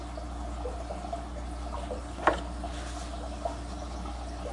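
Aquarium sponge filter bubbling in a gallon glass jar: soft bubbling blips over a steady low hum, with one sharper pop about two and a half seconds in.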